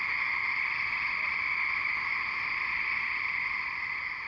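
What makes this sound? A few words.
cicada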